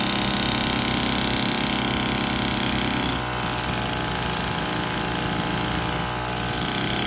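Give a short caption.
Miniature two-cylinder compound model steam engine running fast with a steady mechanical clatter.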